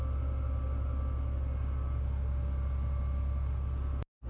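Fendt 936 tractor's six-cylinder diesel running steadily under load while pulling a seed drill: a deep drone with a steady whine over it. The sound drops out for a split second near the end.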